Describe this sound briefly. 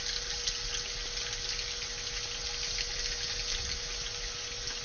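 Bathroom sink tap running steadily into the basin, with a faint steady whine in the pipes.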